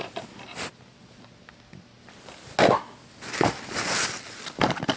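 Shrink-wrapped plastic DVD cases being handled and set down on a pile: a few short, sharp taps, about three seconds in, a little later, and near the end, with a soft plastic rustle between.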